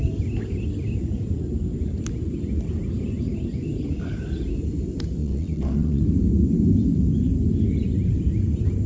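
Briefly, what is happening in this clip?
Outdoor ambience.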